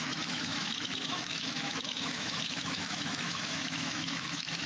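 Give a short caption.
Many small plastic balls rolling and rattling steadily through the LEGO Technic Great Ball Contraption modules, a continuous dense clatter, with a steady low hum beneath.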